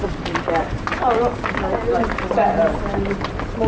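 Passers-by talking in conversation close by, several voices, with footsteps on stone paving.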